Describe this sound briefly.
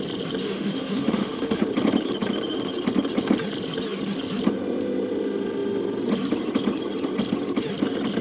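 Stepper motors of a cable-driven delta 3D printer driving their cable winches during a print: a busy, continuous whirring whose pitch keeps shifting with the moves, with many small clicks through it.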